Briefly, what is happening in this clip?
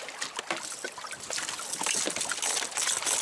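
Water splashing and rushing along the hull of a Hobie Adventure Island sailing kayak under way in a choppy sea, with irregular slaps of small waves.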